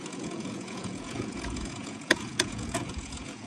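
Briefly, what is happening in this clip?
Bicycle rolling along a tarmac lane: steady tyre and wind noise.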